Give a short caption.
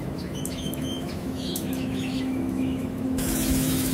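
Birds chirping.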